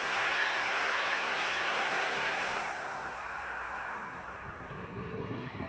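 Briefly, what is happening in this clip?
Intercity passenger coaches behind an EP09 electric locomotive rolling past at speed.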